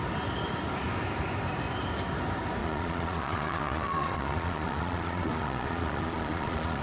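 Steady interior noise of a Tsukuba Express TX-2000 series train car heard from inside the cabin, a constant hum with faint steady tones, and a single click about five seconds in.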